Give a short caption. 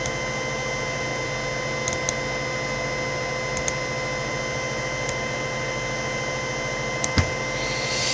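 Scattered single computer mouse clicks over a steady electrical hum with steady tones in it.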